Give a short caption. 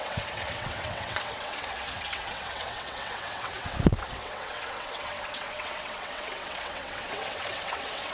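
Water pouring steadily from an aquaponic system's filter outlet pipe and splashing into the fish pond.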